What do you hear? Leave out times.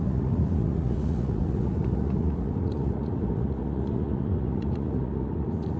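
Steady low rumble of a car driving in town, tyre and engine noise heard from inside the cabin.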